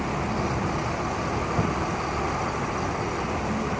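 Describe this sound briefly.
Steady rushing noise of a fast, muddy river pouring over boulders, mixed with the running diesel engine of a crawler excavator loading a dump truck.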